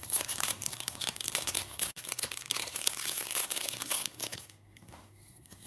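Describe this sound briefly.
Plastic packaging on a Cadbury toy tub being torn open.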